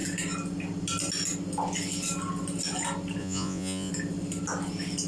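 A spoon stirring sugar into warm milk in a bowl, giving scattered light clicks and ticks against the bowl over a steady low hum.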